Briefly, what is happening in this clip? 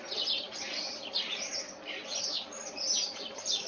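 A flock of juvenile starlings squabbling at a bird feeder.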